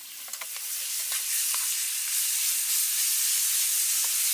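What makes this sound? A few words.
frying pan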